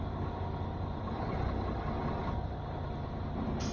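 Fishing boat's engine running steadily, a low even hum. Near the end a brighter hiss joins it.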